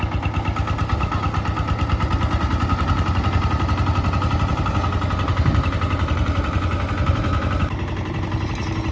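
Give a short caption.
Single-cylinder diesel engine of a two-wheel walking tractor (power tiller) running with a steady rhythmic chug.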